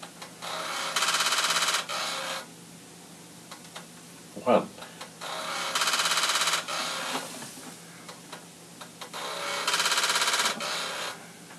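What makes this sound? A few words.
floppy disk drive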